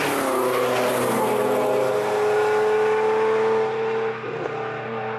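A car engine, its note falling for about a second as the revs drop, then holding steady before fading near the end.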